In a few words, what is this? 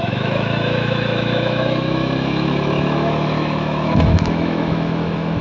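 motor scooter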